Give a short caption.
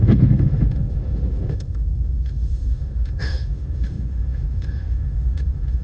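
Pickup truck heard from inside the cab while driving slowly on a snow-covered road: a steady low rumble of engine and tyre noise.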